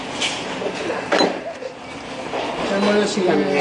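Background chatter of a busy dining room, with one sharp knock about a second in, then a person's voice near the end.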